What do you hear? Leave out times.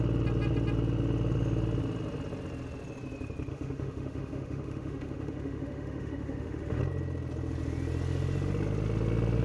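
An engine running, its pitch dipping and rising again several times as if revving down and up, with a steady high whine above it.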